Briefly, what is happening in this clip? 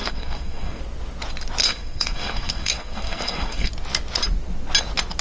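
Light, irregular clicks and clinks of two metal motorcycle shift levers, an old stock one and a new one, being handled and knocked together against the floor.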